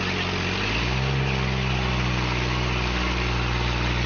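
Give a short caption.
Eicher diesel tractor engine running steadily under load.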